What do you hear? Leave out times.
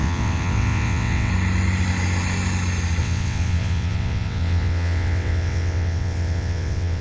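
Competition trial truck's engine working hard as the truck pushes through deep mud and climbs a bank, running steadily with small rises and falls in pitch.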